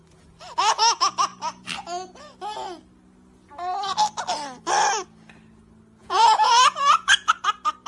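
High-pitched laughter in four bursts of quick, repeated ha-ha's, with a faint steady low hum in the pauses.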